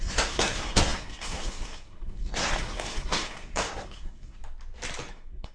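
Clear plastic LEGO parts bags crinkling and rustling as they are picked up and shuffled around, a run of quick irregular crackles that thins out near the end.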